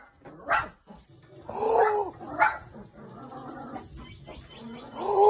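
Small dog barking: three short, sharp barks and two longer, drawn-out calls, the last near the end.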